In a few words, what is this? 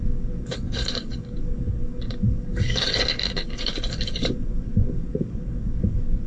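fishing lure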